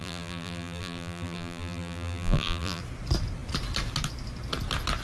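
Typing on a laptop keyboard: irregular key clicks in short runs, starting about two and a half seconds in, over a low steady hum.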